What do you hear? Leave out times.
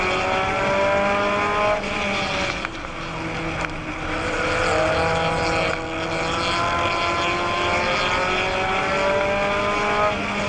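Race car engine heard onboard, under hard load around a short oval.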